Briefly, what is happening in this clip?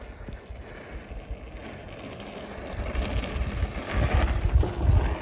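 Wind buffeting the microphone in gusts.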